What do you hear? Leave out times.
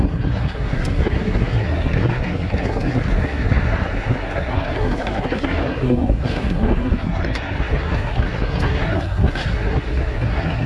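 Heavy wind buffeting the microphone of a mountain bike's camera on a fast descent, over the rush of tyres on a dirt trail, with the bike knocking and rattling over bumps throughout.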